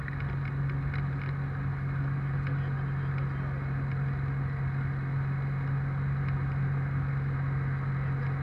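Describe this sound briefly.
ICP Bingo ultralight's engine and propeller running steadily on the ground, heard from inside the cockpit.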